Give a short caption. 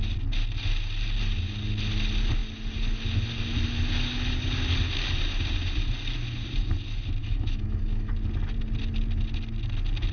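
1987 Shelby GLHS's turbocharged four-cylinder engine running hard on track under a heavy low rumble. Its note climbs slowly in stretches and drops away several times.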